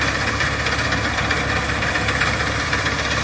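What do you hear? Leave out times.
Tractor's diesel engine running steadily, its sound slowly easing a little.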